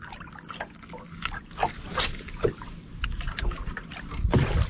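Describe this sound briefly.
Scattered knocks and clicks of gear being handled in a small fishing boat.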